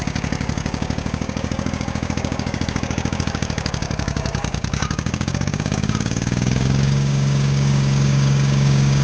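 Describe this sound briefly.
Small farm tractor's engine running slowly with a rough beat.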